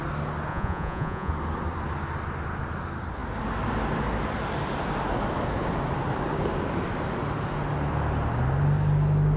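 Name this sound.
traffic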